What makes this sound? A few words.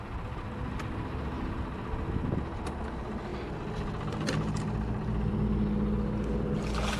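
boat motor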